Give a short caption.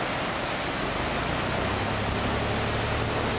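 Small waves breaking and washing onto a beach, a steady rush of surf.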